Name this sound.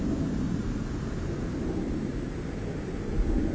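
aircraft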